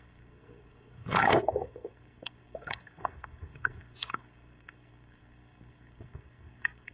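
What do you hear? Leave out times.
Water splashing and sloshing as a diver goes under the surface.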